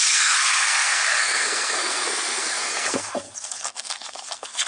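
Cordless drill spinning an ice auger down through lake ice: a loud, steady grinding of the blades chewing ice. About three seconds in it stops with a low thump as the auger is lifted out, and scattered crunching follows.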